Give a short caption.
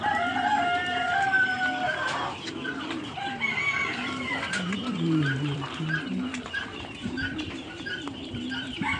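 Farmyard poultry calling: hens clucking, with a rooster crowing now and then. The calls overlap continuously.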